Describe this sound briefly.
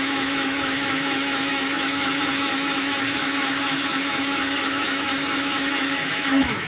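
Personal blender motor running steadily at full speed, blending oats and water into oat milk, with an even high whirr over a steady low hum.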